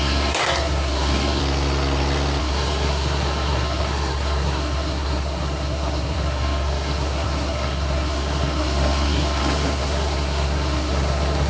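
Diesel engine of a 2003 Timberjack 1410D forestry forwarder running steadily while its hydraulic crane boom is moved. A short, loud burst of noise cuts in about half a second in.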